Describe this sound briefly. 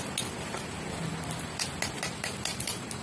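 Knife chopping on a wooden board.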